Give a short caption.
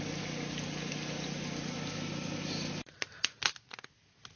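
Smelt sizzling in hot oil in a frying pan, a steady hiss.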